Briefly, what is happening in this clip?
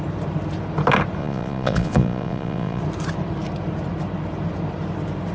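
A hand handling trading cards and plastic card holders on a desk.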